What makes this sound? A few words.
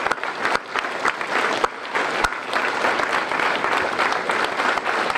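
crowd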